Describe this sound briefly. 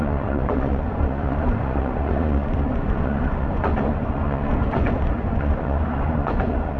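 Diesel railcar running along the track: a steady engine hum over low wheel-and-rail rumble, with occasional clicks from the wheels.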